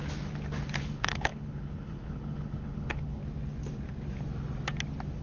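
Handheld camcorder handling noise: a few scattered sharp clicks over a steady low hum, with no speech.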